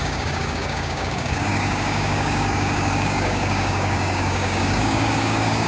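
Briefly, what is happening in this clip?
Diesel engine of an Escorts Hydra 14 pick-and-carry crane running steadily while its boom lowers a heavy concrete pipe into a trench.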